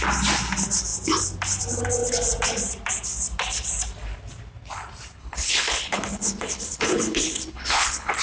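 Chalk scratching and tapping on a blackboard as words are written, in many short strokes with a pause about three and a half seconds in.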